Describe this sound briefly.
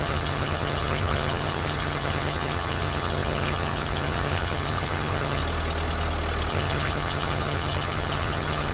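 International B275 four-cylinder diesel tractor engine being started after glow-plug preheating.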